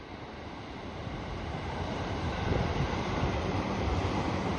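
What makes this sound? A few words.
train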